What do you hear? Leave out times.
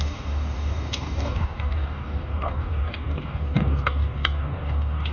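Flatbed tow truck's engine running with a steady low hum while its winch pulls an overturned pickup over, with scattered metal clanks and knocks.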